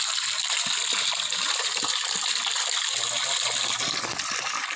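A stream of muddy water pours steadily from the discharge pipe of a 0.5 hp submersible pump and splashes into a silty pool, flushing out a newly drilled bored well.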